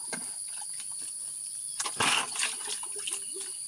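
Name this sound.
pouring water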